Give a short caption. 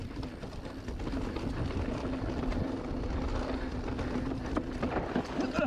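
Mountain bike rolling fast down a dry dirt trail: continuous tyre, trail and wind noise on the bike-mounted microphone.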